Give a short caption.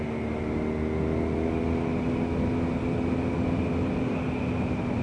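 BMW R nineT Scrambler's 1170cc boxer twin pulling along at road speed.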